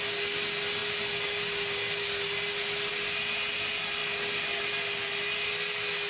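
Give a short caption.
A belt-driven grinding wheel spinning steadily while a leaf-spring steel blade is pressed against it: a hissing scrape over a faint steady hum.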